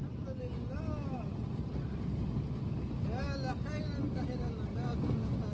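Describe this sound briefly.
Steady low rumble of a moving vehicle's engine and road noise, heard from inside the vehicle, with brief snatches of voices several times.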